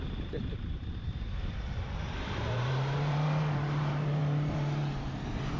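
Hyundai Terracan SUV driving up a sandy track close by. From about halfway through, its engine holds a steady, high-revving note under load.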